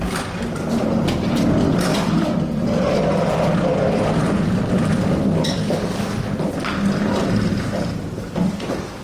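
A hand truck loaded with a heavy safe rolls up an aluminium loading ramp into a box truck. Its wheels make a rough, steady rumble on the metal ramp, with several sharp knocks and clanks along the way.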